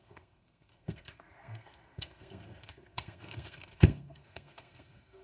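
Scattered light clicks and taps of an RC buggy's plastic and metal parts being handled as its front wheels and steering are set straight by hand, with one sharper knock about three and a half seconds in.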